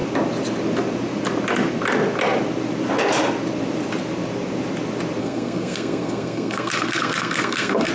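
One-handed bar clamps being fitted onto square steel tubing. There are scattered knocks and clatter of the clamps against the metal, then a quick run of ratchet clicks about six and a half seconds in as a clamp is squeezed tight, followed by a few more knocks.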